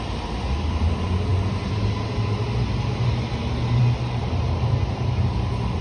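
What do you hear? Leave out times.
Steady outdoor background noise: a low rumble with an even hiss over it, no distinct events.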